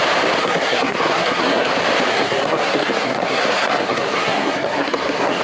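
Strong wind buffeting the microphone over the steady wash of breaking surf: a continuous rush of noise with small crackling gusts.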